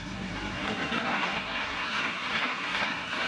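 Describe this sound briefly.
Bestek 1000 W personal smoothie blender running at full power, blending fruit, vegetables and soy milk into a smoothie.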